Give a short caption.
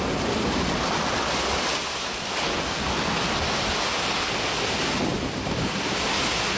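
Sea water surging and splashing, with heavy wind buffeting the microphone; the noise swells and eases in uneven surges.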